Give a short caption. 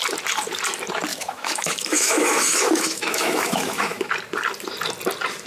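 Ramen noodles being slurped from a bowl of spicy broth, with wet chewing and smacking in between.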